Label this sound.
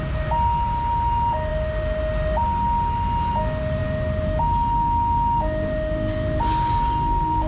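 crossing alarm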